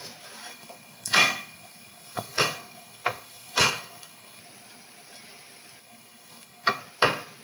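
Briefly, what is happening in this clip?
A metal fork clicking and scraping against a non-stick frying pan as halved bread rolls are turned and pushed around: irregular sharp clicks.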